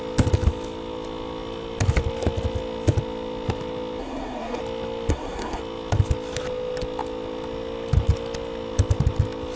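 Scattered clicks and key taps from a computer keyboard and mouse while an equation is being edited, the sharpest about one and a half and five and a half seconds in, over a steady electrical hum.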